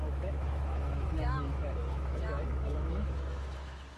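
A steady low engine rumble, fading out near the end, with a girl's quiet voice speaking over it.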